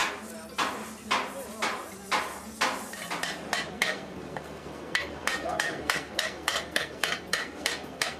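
Hammer blows on copper: regular strikes about two a second, then a quicker run with a metallic ringing note from about five seconds in.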